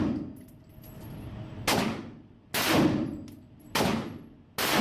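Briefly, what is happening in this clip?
M16 rifle firing about twenty single shots in an indoor shooting range.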